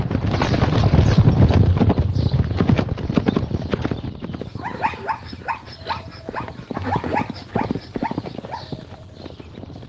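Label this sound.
zebra hooves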